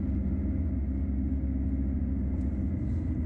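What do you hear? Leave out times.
Peugeot Boxer van driving: a steady low engine and road rumble, with the engine note drifting slowly up and down.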